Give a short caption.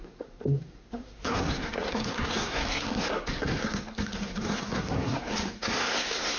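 Cardboard shipping box being unpacked by hand: packing tape sliced and torn with a blade, cardboard flaps knocked and handled, and plastic air-pillow packing crinkling, with many irregular thunks.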